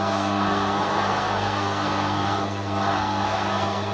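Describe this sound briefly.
Hoover Dynamic front-loading washing machine starting its final spin.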